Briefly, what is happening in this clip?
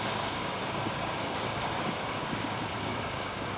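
Motorcycle engine running steadily at low riding speed, mixed with wind on the microphone and street traffic noise.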